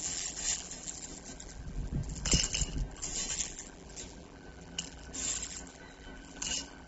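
Dried hibiscus flowers tipped from a small glass into a glass teapot: several short, dry rustling pours, with light clinks of glass on glass.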